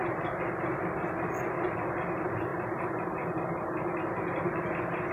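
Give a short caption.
Steady, unbroken background noise with a low hum running through it, like a machine or vehicle running continuously.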